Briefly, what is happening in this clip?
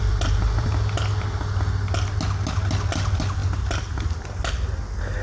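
Paintball markers firing, sharp pops coming in quick clusters, with faint distant shouts.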